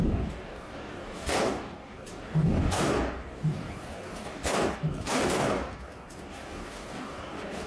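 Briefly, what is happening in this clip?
About six handgun shots fired at an irregular pace, each one echoing briefly in the enclosed indoor range, with a few fainter shots or clinks in between.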